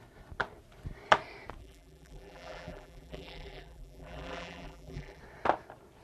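A person breathing hard while doing dumbbell burpees, two long breaths audible, with a few sharp knocks on the floor, the loudest about one and a half seconds in.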